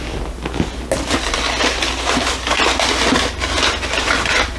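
Packing paper crinkling and a cardboard box rustling as hands dig through the box, in a string of irregular crackles and scrapes.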